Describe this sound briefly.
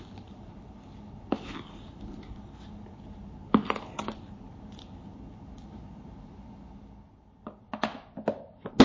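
A spoon stirring and scraping half-frozen ice cream in a plastic tub, with scattered scrapes and knocks: this is the periodic stir of the freezing mix.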